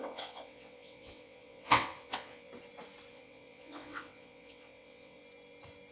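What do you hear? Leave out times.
Light knocks from a ceramic plate being handled on a kitchen counter, over a faint steady hum.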